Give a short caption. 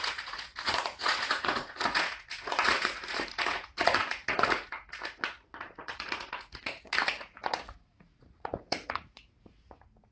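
A Labrador mix chewing and crushing a plastic water bottle toy, the plastic crinkling and crackling.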